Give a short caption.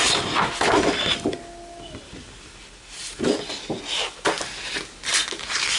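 Sheets of scrapbooking paper from a paper pad rustling and flapping as they are turned over and handled, in about six separate bursts with quieter pauses between.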